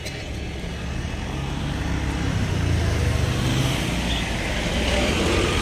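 A motor vehicle driving past close by, its low engine rumble swelling to its loudest about two and a half to three and a half seconds in, over steady street traffic noise.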